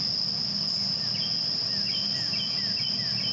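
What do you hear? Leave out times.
A steady, high-pitched trill of insects runs throughout.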